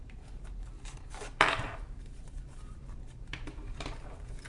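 Hands handling a zip wallet and a translucent cash envelope holding bills on a tabletop: light rustles and taps, with one sharp knock about one and a half seconds in and a few smaller taps later.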